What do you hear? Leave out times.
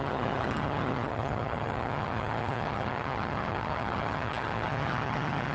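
Steady road traffic noise.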